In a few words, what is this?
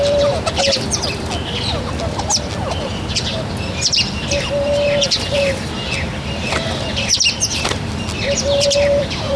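birds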